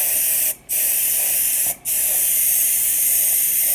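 Airbrush spraying paint: a steady hiss of air that breaks off briefly twice, about a second and two seconds in, as the trigger is let go.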